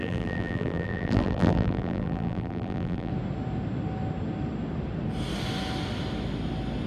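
Moscow metro 'Moskva' train at the platform: its doors shut with a loud clunk about a second in. A faint on-off tone follows, and a hiss begins about four and a half seconds in as the train readies to leave.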